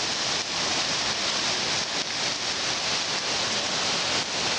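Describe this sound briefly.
Waterfall cascades pouring over rocks: a steady rush of falling water.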